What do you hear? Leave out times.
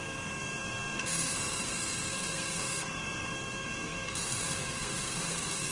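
Small water-circulation pump running with a steady hum of several fixed tones while its outflow pours into a stainless-steel tank.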